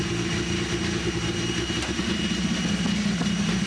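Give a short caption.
Rallycross car's engine idling steadily.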